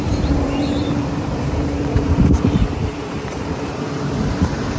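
Outdoor wind rumbling on the microphone, with a steady low hum underneath and a few low thuds about two and a half seconds in.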